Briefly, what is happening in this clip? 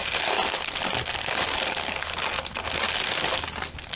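Clear plastic bag of diamond-painting drill packets crinkling as it is handled in the hands, in irregular rustles that come and go.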